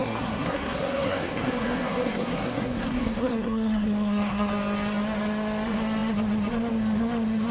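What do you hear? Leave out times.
Osella CN2 sports prototype's 2-litre racing engine heard close up from onboard, pulling hard up a hillclimb, its pitch climbing and stepping back with each gear change.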